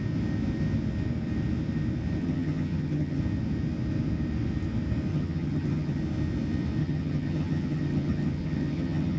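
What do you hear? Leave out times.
Steady roar of a Boeing 737-800's CFM56-7B jet engines and the rushing air, heard inside the passenger cabin during the climb after takeoff.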